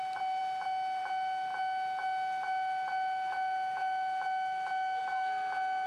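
Railroad crossing warning bell ringing continuously, a steady ringing tone re-struck evenly a little over twice a second: the crossing alarm that warns of an approaching train.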